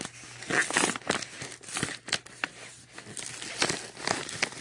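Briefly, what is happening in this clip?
Mail packaging crinkling and tearing as it is handled and picked open by hand, a dense run of irregular crackles and rustles.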